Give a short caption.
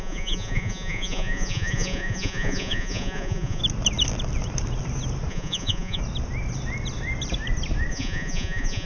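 Birds chirping.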